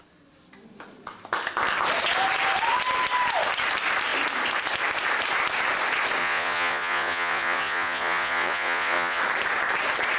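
Audience applause breaking out suddenly about one and a half seconds in and holding loud and steady; a brief whistle rises above it a second or so later.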